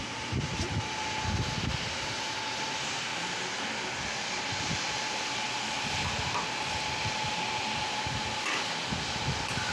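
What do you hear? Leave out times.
La Marzocco three-group espresso machine running with a steady hiss.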